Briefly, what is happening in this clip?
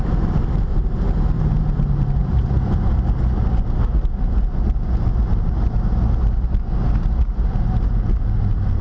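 C5 Corvette's 5.7-litre V8 heard from inside the cabin, running at low to moderate revs with its pitch stepping up and down.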